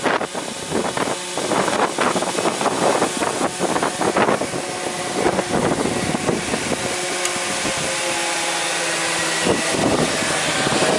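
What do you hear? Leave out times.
STEHLE spindle moulder running, with wind gusting on the microphone.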